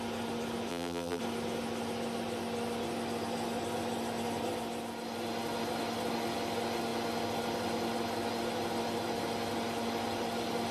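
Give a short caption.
Metal lathe running with a turning tool facing a metal clutch disc: a steady machine hum made of several fixed tones under an even hiss of cutting.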